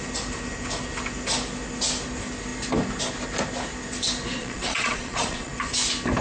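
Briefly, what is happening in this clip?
Scattered clicks and knocks of hand tools and parts being handled on the car's radiator and front panel.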